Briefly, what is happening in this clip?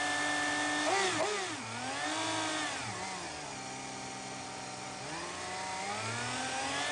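BMW E36 323i's 2.5-litre straight-six idling steadily as it warms up.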